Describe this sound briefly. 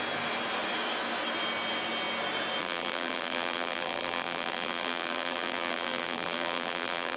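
RIDGID 535 pipe threader starting up and running steadily with a whine as its die head cuts threads on a pipe.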